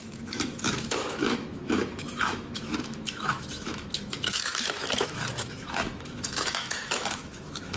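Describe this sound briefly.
A person biting and chewing hard, clear ice close to the microphone: a dense run of sharp cracks and crunches with short pauses between bites.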